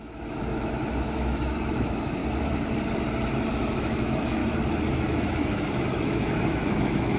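Mercedes-Benz OF 1722 M bus with a front-mounted diesel engine driving up and passing close, its engine running steadily and growing louder about half a second in.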